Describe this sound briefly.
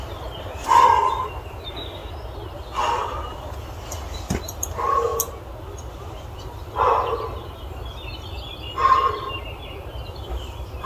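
A rock climber's heavy exertion breathing.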